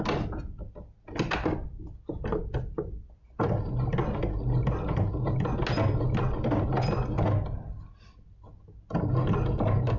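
Domestic electric sewing machine edge-stitching fabric in stop-start runs: a few short bursts, then a longer run of about four seconds, a brief pause, and it starts running again near the end.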